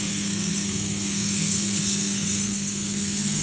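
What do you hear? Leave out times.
Gravity-feed paint spray gun hissing as it sprays a car body, over the steady drone of the paint booth's air handling.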